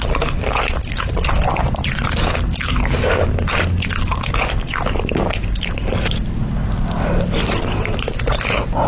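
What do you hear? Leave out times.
Close-miked ASMR eating sounds of a person slurping and chewing saucy black bean noodles: wet slurps and sticky chewing with many small irregular mouth clicks, over a faint steady low hum.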